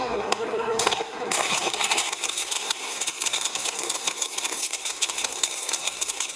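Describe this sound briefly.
Shielded metal arc (stick) welding with a 7018 electrode on steel, laying a fillet weld: the arc makes a steady, dense crackle.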